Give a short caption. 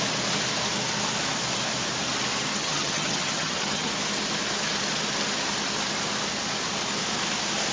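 Hot-water pressure washer with a vacuum recovery system running: a steady rushing hiss over a low hum.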